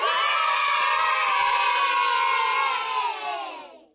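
A crowd of children cheering together in one long, held cheer, many voices at once, fading out near the end.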